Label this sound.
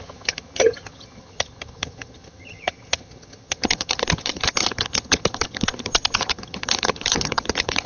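campfire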